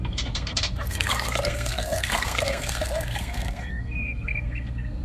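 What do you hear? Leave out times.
A few light clicks of a small metal scoop against a tin can.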